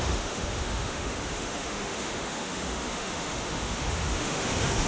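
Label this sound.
ocean waves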